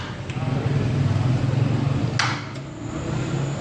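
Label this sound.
ladle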